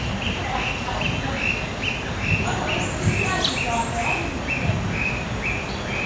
紅瓦厝山居民宿, Puli Township - Frogs chirping
Frogs chirping, Bird sounds, Ecological pool
Zoom H2n MS+ XY
Puli Township, Nantou County, Taiwan, 27 April 2016, 17:18